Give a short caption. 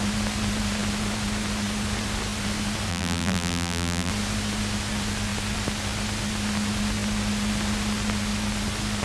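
Steady hiss with a constant low hum and no other sound: the background noise of an old 1970s film soundtrack.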